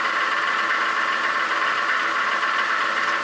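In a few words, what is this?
machine hum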